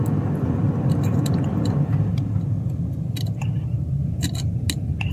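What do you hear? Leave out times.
Soldering iron melting regular solder into the pins of a Micro SD card connector to lower the joints' melting point.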